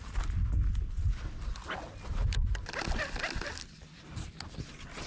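Baitcasting reel being cranked in on a retrieve, with rod-handling noise and wind rumble on the microphone and a few sharp clicks.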